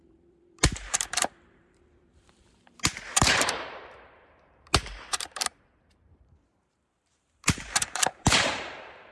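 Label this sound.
rifle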